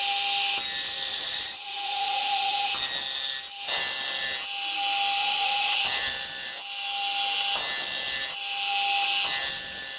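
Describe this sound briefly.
Module 1 gear cutter milling teeth into an aluminium 100-tooth gear blank, a steady rasping cut.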